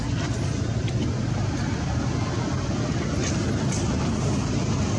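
Steady low outdoor background rumble, with two brief high-pitched chirps about half a second apart a little past the middle.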